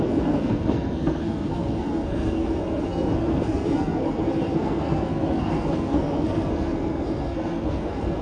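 Passenger train running on its rails, heard from inside the carriage: a steady rumble of wheels and running gear with a constant hum beneath it.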